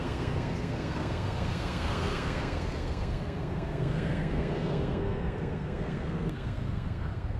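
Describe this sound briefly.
Busy city street traffic: cars and motorcycles passing close by in a steady roadway rumble.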